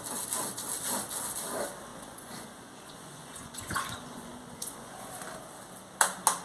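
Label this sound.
metate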